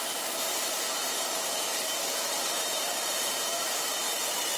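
Airliner jet engines running steadily: an even rushing noise with a faint high whine.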